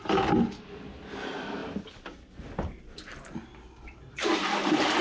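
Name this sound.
water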